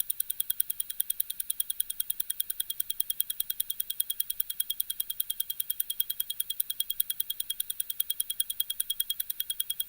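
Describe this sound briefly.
Zenith Chronomaster Sport's El Primero 3600 automatic chronograph movement ticking.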